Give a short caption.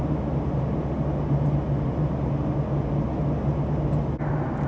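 Airliner cabin noise in flight: the steady drone of the jet engines and rushing airflow, with a constant low hum under an even roar.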